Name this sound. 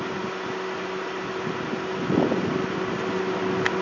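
background hum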